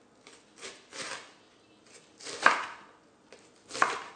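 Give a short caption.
Kitchen knife chopping a white onion on a bamboo cutting board: about fifteen separate cuts, slow and unevenly spaced.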